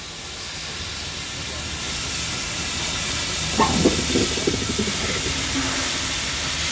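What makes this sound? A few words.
steam locomotive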